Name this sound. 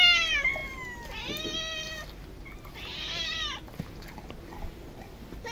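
cat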